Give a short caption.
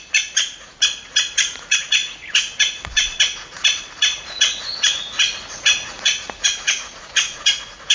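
Japanese green woodpecker nestlings begging in the nest hole while an adult feeds them.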